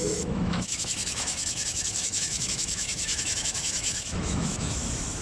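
Quick, even rubbing strokes on a Toyota Fortuner's front brake disc for a few seconds, then an aerosol can of brake cleaner hissing steadily as it sprays the disc.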